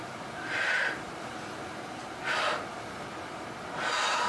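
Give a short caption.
A woman breathing hard under exertion during dumbbell chest presses.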